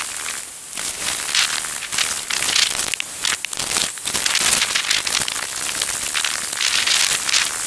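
Footsteps crunching in snow at a walking pace, an irregular series of crisp crunches.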